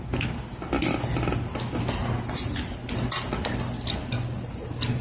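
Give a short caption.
A person eating a meal: a handful of sharp, light clicks and clinks of a plate and cutlery.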